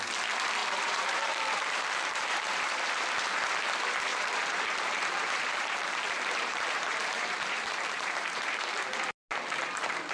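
Audience applauding: dense, steady clapping that breaks off completely for a split second about nine seconds in.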